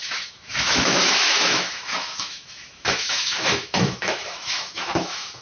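Packaging being unwrapped by hand: a padded paper wrapper rustling as it is pulled off, loudest about one and a half seconds in, then a cardboard box being opened with a few light taps and scrapes.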